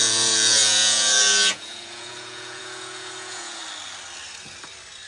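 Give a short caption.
Greencut cordless angle grinder running free with a steady whine.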